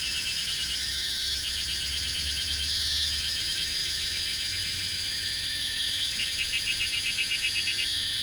水上巷, Puli Township - Cicadas cry
Cicadas cry, Traffic noise
Nantou County, Puli Township, 水上巷, June 2015